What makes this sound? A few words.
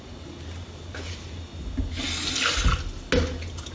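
water tap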